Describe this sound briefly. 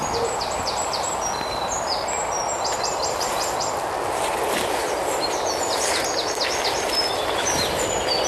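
Small songbirds singing in woodland, several high trills and chirps repeated at intervals, over a steady rustle of footsteps brushing through long grass.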